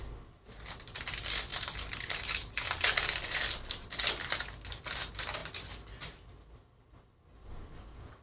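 Foil wrapper of a Panini Prizm trading-card pack torn open and crinkled, from about half a second in until about six and a half seconds in. After that come fainter scattered ticks as the cards are handled.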